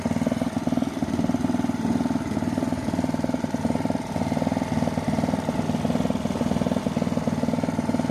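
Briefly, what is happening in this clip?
Honda FG201 Petit na mini tiller's small four-stroke engine running steadily at idle.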